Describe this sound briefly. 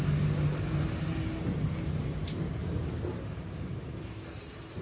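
Inside a Mercedes-Benz Ayco Magno Sport G1 city bus under way.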